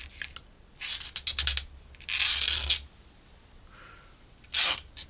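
Ink brush dragged across drawing paper in several short scratchy strokes, the longest about two and a half seconds in, with light taps between.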